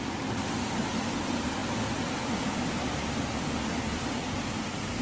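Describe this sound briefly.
Steady rush of white water pouring over rock ledges at a waterfall.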